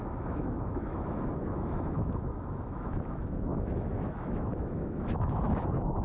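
Sea water rushing and splashing around a bodyboarder's point-of-view camera, with wind buffeting its microphone: a dense, steady rush of noise with scattered splash clicks.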